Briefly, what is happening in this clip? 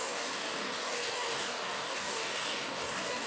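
Double-stack intermodal freight train of container well cars passing close by: a steady, loud noise of steel wheels rolling on the rails and the cars rattling.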